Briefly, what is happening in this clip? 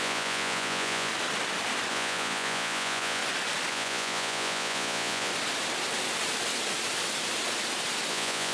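Waterfall pouring over rock ledges in a gorge.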